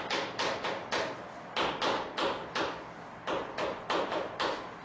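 Chalk tapping and scraping on a chalkboard while writing Korean characters: an irregular run of short, sharp knocks, several a second, one for each stroke.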